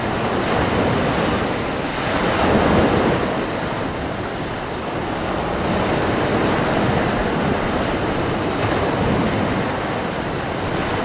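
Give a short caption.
Mediterranean surf breaking and washing up the beach.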